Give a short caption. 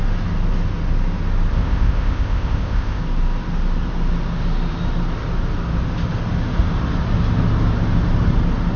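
A steady low machine rumble with a faint steady whine above it.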